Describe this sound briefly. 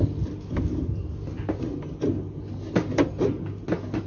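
Small metal clicks and taps as the espresso machine's boiler probe fitting is tightened by hand and tool.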